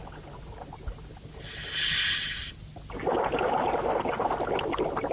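A scuba diver breathing through a regulator underwater. A short hiss of inhalation comes about one and a half seconds in, then a longer burst of bubbling exhalation, and the next inhalation hiss comes at the very end.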